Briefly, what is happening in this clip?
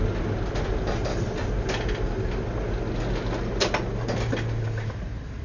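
Car engine running, heard from inside the cabin as the car pulls up and stops at a closed level-crossing barrier, with scattered clicks and knocks.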